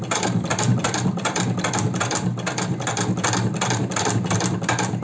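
Singer 66 horizontal-shuttle sewing machine, with no electric motor, stitching through 6 mm of folded shoe leather: a steady run of quick, even mechanical clicks, several a second. Piercing the leather is heavy, but the flywheel's inertia carries the machine through and it sews easily.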